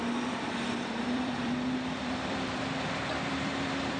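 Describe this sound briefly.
Engine of a truck-mounted crane running steadily while it holds and positions its load.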